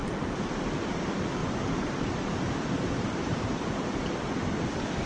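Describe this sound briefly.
Steady rushing of flowing river water, an even wash of noise that holds level throughout.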